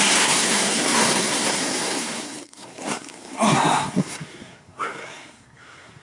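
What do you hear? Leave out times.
A sled sliding down a snowy hill: a loud, continuous scraping hiss of the sled over crusty snow and grass, mixed with wind rushing past the microphone.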